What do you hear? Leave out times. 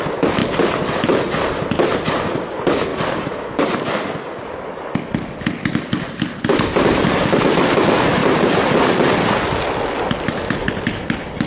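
Piromax PXC346 7-in-1 firework compound cake (293 shots) firing: a fast, continuous barrage of shots and bursts.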